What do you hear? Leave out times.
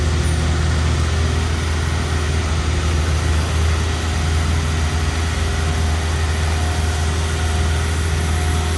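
Crane barge's engine running steadily with a low, even hum.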